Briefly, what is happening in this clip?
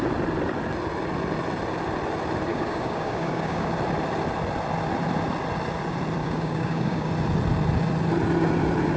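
Large crawler bulldozer's diesel engine running steadily, a continuous low engine hum at an even pitch.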